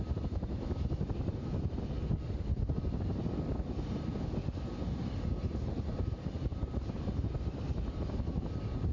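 Boeing 747's jet engines running at low power as it taxis, a steady low rumble with a faint high whine, with wind buffeting the microphone.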